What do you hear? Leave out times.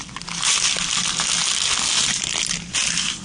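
Plastic bag crinkling as coarse salt pours from it onto pork in a plastic tub: a grainy hiss that comes in uneven spurts, with sharp crackles from the bag.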